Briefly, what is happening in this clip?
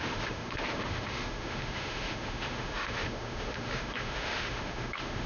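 Hands handling a wig and its cap on a mannequin head: irregular rustling and scraping of hair and fabric with small clicks, in uneven bursts.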